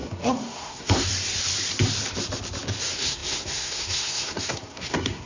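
Hands rubbing and smoothing patterned paper panels down onto a cardstock page: a dry, brushing paper rustle with a few light taps, loudest from about a second in.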